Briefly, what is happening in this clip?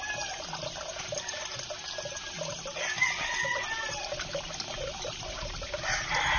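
Roosters crowing again and again, about six calls, over a steady trickle of water running into a koi pond.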